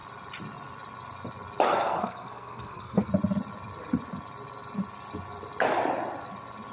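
Cricket bowling machine session: two sharp ball impacts about four seconds apart, each trailing off over about half a second. A steady hum runs underneath, with a few faint knocks in between.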